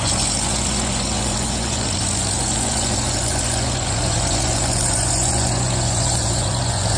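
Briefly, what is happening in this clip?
1947 Farmall H's four-cylinder engine running steadily under load as the tractor works through deep mud carrying a round hay bale on its front-end loader.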